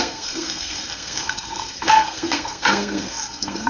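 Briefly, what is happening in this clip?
Cashews and almonds frying in a metal pan, stirred with a steel spoon.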